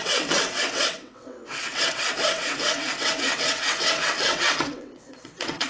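Fine drill bit in a hand pin vise twisted back and forth, drilling a small hole through a thin throwbar strip for a hinged switch point's pivot spike: quick scraping strokes, about six a second. The strokes stop briefly about a second in, run on until near the end, then come only now and then.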